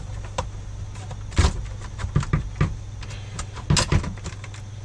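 Sharp plastic and metal clicks and knocks as the cooling fan assembly is unclipped and lifted out of an Asus G20 compact gaming PC's metal chassis. Several separate knocks, the loudest a close pair near the end.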